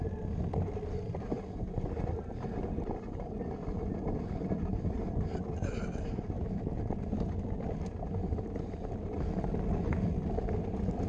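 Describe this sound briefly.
Steady wind rush on the microphone mixed with the rumble and rattle of a mountain bike ridden fast over a rough dirt trail, heard from on the bike.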